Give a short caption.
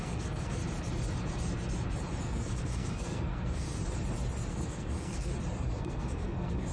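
Stylus nib of a Wacom Cintiq 24 Pro scratching and rubbing across the pen display's etched glass in continuous sketching strokes, with a few faint taps of the pen on the screen.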